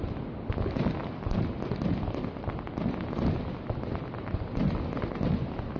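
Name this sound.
fireworks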